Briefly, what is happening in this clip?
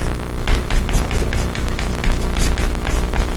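Chalk writing on a chalkboard: faint, irregular taps and scratches as Chinese characters are written stroke by stroke.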